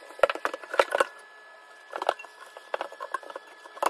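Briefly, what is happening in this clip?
Hand work with plaster of Paris on a tiled bathroom floor: quick scrapes and taps of a putty knife spreading plaster around a toilet flange, with sharper knocks now and then as the toilet bowl is set down into it.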